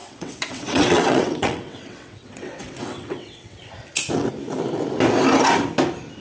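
Frying pan scraping and rattling on a gas stove's metal grate in two bursts, about a second in and again near the end, with a few sharp clicks of metal on metal between them.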